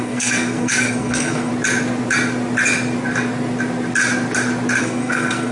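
Light, regular ticking clicks, about two a second, over a steady low hum.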